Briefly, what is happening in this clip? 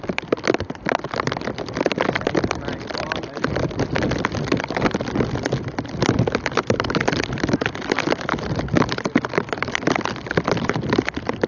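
Footsteps of a group of footballers jogging on grass during a warm-up, an irregular patter of taps with faint voices underneath.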